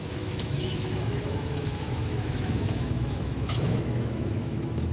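Hot oil sizzling steadily as sugar-coated spring rolls deep-fry in a wok, over a steady low rumble; the hiss thins after about four seconds.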